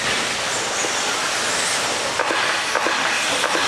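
Several radio-controlled stadium trucks racing on a dirt track: a steady whirring hiss of motors and tyres on the dirt, with a few sharp clacks from trucks landing and striking the track from about two and a half seconds in.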